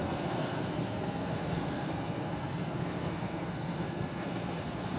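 Airliner's jet engines running as it rolls through deep standing water on a flooded runway, with a steady, noisy rush of spray thrown up by the wheels.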